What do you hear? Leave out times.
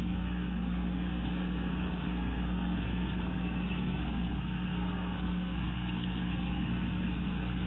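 Steady low hum over an even background rush, like a distant engine running, with no clear calls or knocks standing out.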